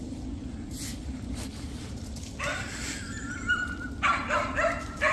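A dog giving short, high-pitched yips and whines, first about halfway through and then several in quick succession near the end, over a steady low background hum.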